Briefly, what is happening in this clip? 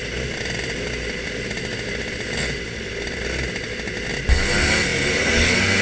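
Rotax Junior Max 125cc two-stroke kart engine running at low revs.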